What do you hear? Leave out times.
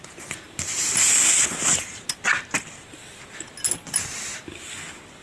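Paper greeting cards rustling and sliding over a cloth bedsheet as they are handled and laid out side by side, in a string of soft rustling bursts.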